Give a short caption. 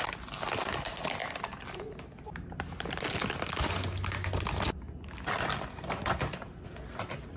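Plastic takeaway bag crinkling and rustling in several bursts, with short pauses between them, as hands open it and handle the food inside.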